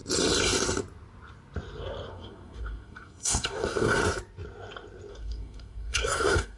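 Instant fried noodles being slurped into the mouth three times, close to the microphone, with soft chewing in between.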